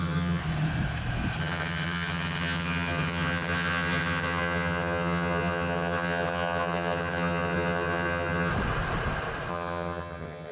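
Winch on a Jeep Cherokee XJ's front bumper hauling a stuck SUV out of sand: a steady mechanical drone that dies away about nine and a half seconds in.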